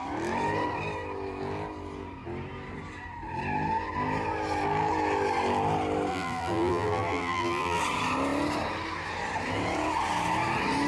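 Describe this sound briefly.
Cars doing donuts and burnouts: tyres squealing and engines revving up and down.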